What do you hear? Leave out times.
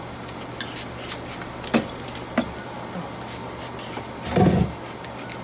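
A few short knocks and bumps from a dog being held and handled on an examination table.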